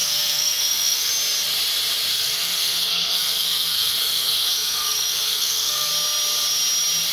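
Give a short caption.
CNC router spindle cutting profile grooves into MDF: a loud, steady hiss of the spinning bit.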